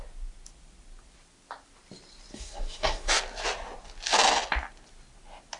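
Chalk line being snapped and handled on a concrete floor: a sharp click at the start, then a few scratchy scrapes and rustles, the loudest about four seconds in.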